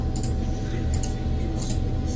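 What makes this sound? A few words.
computer keyboard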